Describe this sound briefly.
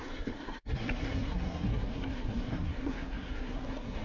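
Steady rumble of wind on the microphone while riding an electric mountain bike down rough trail.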